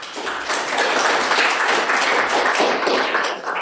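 Audience applauding: a dense, steady patter of hand claps that dies down near the end.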